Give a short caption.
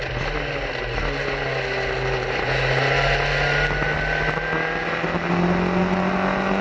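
Onboard sound of a 1990 Swift SE3-B open-wheel race car's engine at full throttle. The note climbs steadily under acceleration and drops suddenly at each gear change, several times, with wind buffeting over it.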